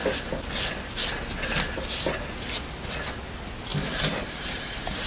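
A gloved hand wiping and rubbing over the metal and plastic housing of a Skil rotary hammer with a rag during cleaning. The sound is a series of short, faint scratchy rubbing strokes, about two a second.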